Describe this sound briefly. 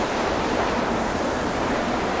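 Steady rush of a small waterfall pouring into a rocky stream pool.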